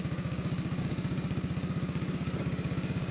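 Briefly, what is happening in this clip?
Norton 16H 500cc single-cylinder side-valve motorcycle engine running steadily while ridden, with wind rush on the microphone.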